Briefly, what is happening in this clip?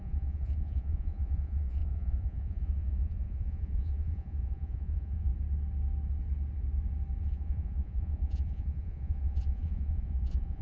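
Steady low rumble of outdoor harbour ambience, with a faint steady hum above it and scattered faint ticks.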